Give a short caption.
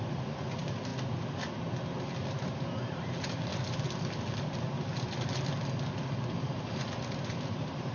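Food sizzling steadily in a frying pan on a gas burner.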